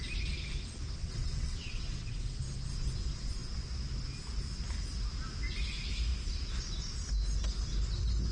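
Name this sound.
insects and bird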